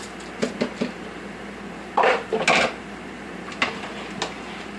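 A metal spoon knocking and clinking against the inside of a large cooking pot while soup is stirred. A few light clicks come first, then the loudest knock about two seconds in and another just after, with a couple of faint taps later.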